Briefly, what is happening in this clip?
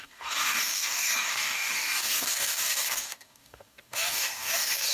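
RC scale crawler's electric motor and gears whining as it is driven over stone steps, the pitch wavering up and down with the throttle. It runs in two long bursts separated by a short pause.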